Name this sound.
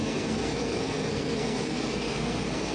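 diesel engine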